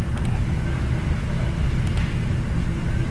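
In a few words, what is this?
mouse click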